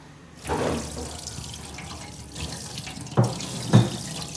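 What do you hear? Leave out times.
Kitchen tap running into a stainless steel sink while a stone mortar (cobek) is rinsed under the stream.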